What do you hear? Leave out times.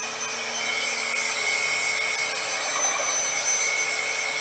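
RevAir reverse-air hair dryer running on its low setting, its motor drawing air through the hose and wand as damp hair is pulled into the tube: a steady whirring rush with a high whistle.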